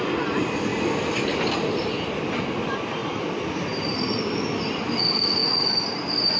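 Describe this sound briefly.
Passenger coaches of a departing express train rolling past on the platform track, a steady rumble and hiss.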